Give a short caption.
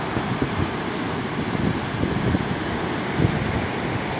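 Ocean surf breaking and washing up a sandy beach, a steady rushing noise.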